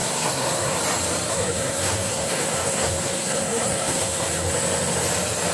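Horizontal drilling machine running steadily while its bit bores a row of holes into the wooden edge of a cricket bat, with faint knocks about once a second as each hole is cut.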